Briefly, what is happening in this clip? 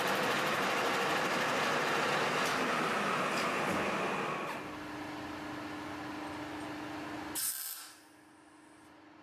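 Metal lathe running, spinning a steel plate held only by friction between the chuck and the tailstock's live centre.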